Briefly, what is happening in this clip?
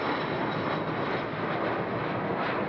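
Boeing 747-400's four Rolls-Royce RB211 turbofan engines at takeoff thrust: a loud, steady jet noise with a faint high whine on top.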